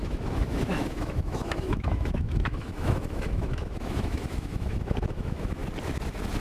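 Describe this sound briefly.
Strong wind, about 25 knots, buffeting the microphone over the rush of water along a heeled C&C 39 sailboat's hull, with scattered clicks and knocks from the rigging and sail.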